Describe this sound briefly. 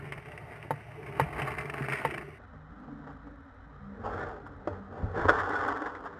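Irregular scraping and rustling in bunches of sharp clicks.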